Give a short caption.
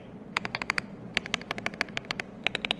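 Typing on a mechanical keyboard fitted with stock, unlubed Akko CS Silver linear switches in a brass-plated Tofu65 V3 with ASA-profile keycaps.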